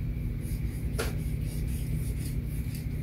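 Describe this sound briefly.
Kitchen knife cutting and scraping through a whole fish on a wooden cutting board, in scattered short scrapes and taps as the fish is filleted. A faint steady low hum runs underneath.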